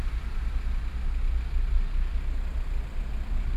cologne, innere kanalstrasse, stadtauswärts im verkehr
innere kanalstrasse stadtauswärts - nach köln nord - verkehr unter zwei unterführungen- nachmittags - auf innerer kanal strasse - parallel stadtauswärts fahrende fahrzeuge - streckenaufnahme teil 04
soundmap nrw: social ambiences/ listen to the people - in & outdoor nearfield recordings